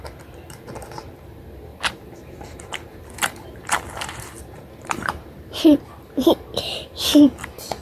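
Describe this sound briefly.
Plastic snuffer bottle being squeezed and released at the water's surface in a plastic gold pan, sucking up gold flakes: faint scattered crinkling and clicking.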